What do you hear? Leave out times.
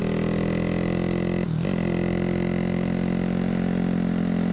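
Carbureted motorcycle engine running, its pitch slowly rising and falling as it revs up and down, with several short sharp knocks.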